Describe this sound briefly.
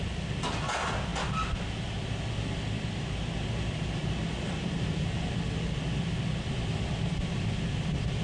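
A power saw cutting aluminium window profile.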